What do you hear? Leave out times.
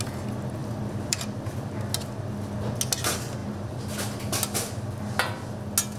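Dishes and kitchen utensils clinking and knocking in scattered strikes, one with a short ring, over a steady low hum.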